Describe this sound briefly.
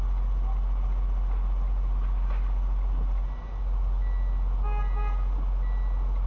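Steady low drone of a Detroit DD15 diesel engine running in a Freightliner Cascadia, heard from inside the cab.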